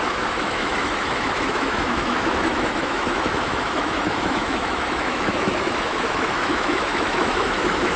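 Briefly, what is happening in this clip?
Water running steadily over a weeping rock water feature, a continuous stream-like rush.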